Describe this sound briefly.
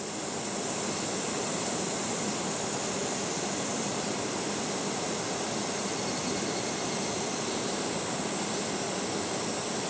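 Steady outdoor nature ambience.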